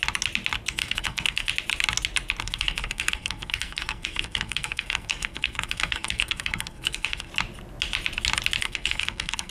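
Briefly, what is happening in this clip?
Continuous fast typing on a Geonworks Frog mechanical keyboard with an aluminum plate and lubed linear switches (Cream POM stems in Cherry Black Retool nylon housings): a dense stream of keystrokes.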